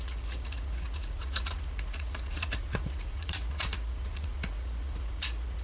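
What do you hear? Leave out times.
Light handling noise from the plastic packaging of a memory card being worked open.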